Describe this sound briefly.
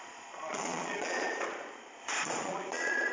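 A few sharp smacks and thuds of a softball being caught in a leather glove, with voices in the room.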